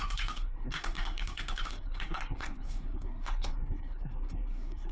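Computer keyboard being typed in quick runs of key clicks, entering a password. A single key press about three and a half seconds in is followed by quiet, over a steady low hum.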